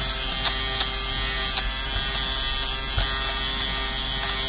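Electric lint remover (fabric shaver) running, its small motor and spinning cutter humming steadily as it is moved over cloth, with a few light ticks.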